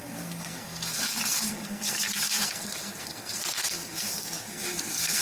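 Padded paper mailer envelope being handled, rustling and crinkling in several short bursts over a faint low steady hum.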